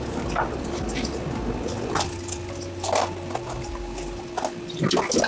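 Paintbrushes working on plastic water bottles, with a few light clicks, then near the end a brush swished and clinked in a glass cup of rinse water. A steady low hum runs underneath.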